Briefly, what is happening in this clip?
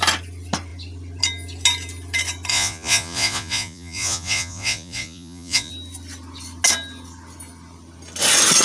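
Steel parts of a used-oil stove clinking and knocking against each other and against a steel workbench as threaded pipe legs are fitted to the welded burner body.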